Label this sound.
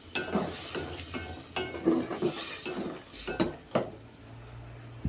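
stirring pot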